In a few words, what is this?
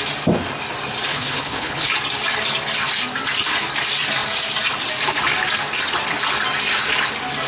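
water tap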